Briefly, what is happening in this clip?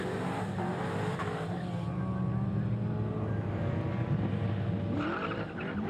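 A field of historic race cars (muscle cars and Group A-era touring cars such as a BMW M3 and a Holden Commodore) passing one after another, several engines revving up and down through the gears at once.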